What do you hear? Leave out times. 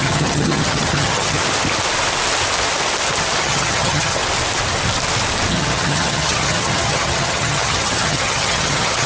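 Steady heavy rain falling.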